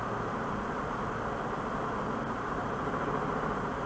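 Steady background noise picked up by the microphone: an even low rumble and hiss with no distinct events.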